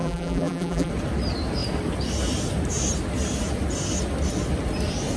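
Steady low rumble of wind and a rushing mountain stream, with soft, repeated splashing hiss from about two seconds in and a couple of faint short high squeaks early on.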